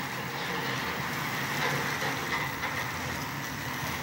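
HO-scale Stewart Hobbies F-unit diesel locomotives running on model track: a steady low hum of their motors and wheels rolling on the rails.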